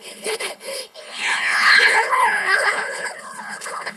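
A toddler's voice: a few short vocal sounds, then about a second in a long, high-pitched, wavering squeal lasting some two seconds, made while he is being hugged and tumbled about in play.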